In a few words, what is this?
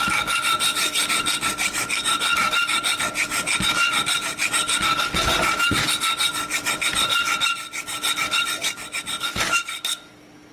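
metal file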